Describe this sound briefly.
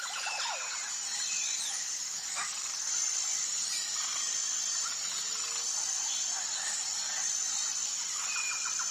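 Several birds calling and whistling over a steady, high, pulsing insect buzz.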